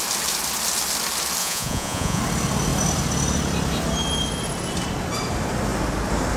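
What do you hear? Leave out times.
Street traffic.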